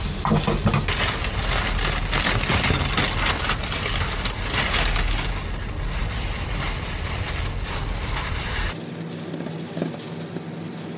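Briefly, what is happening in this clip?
Spatula stirring and scraping julienned carrots in a nonstick frying pan.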